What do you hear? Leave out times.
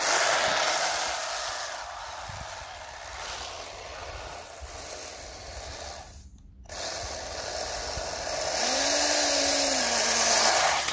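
RC snowmobile driving over packed snow: its electric motor whines, rising and falling in pitch with the throttle several times, over a steady rushing noise from the track churning the snow.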